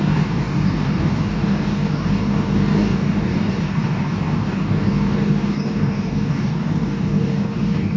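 Diesel engine of a crane truck running steadily while its truck-mounted Palfinger knuckle-boom crane is worked, with a steady higher tone over the low engine drone.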